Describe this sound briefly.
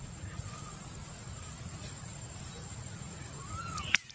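Forest ambience: a steady high-pitched insect drone over a low rumble.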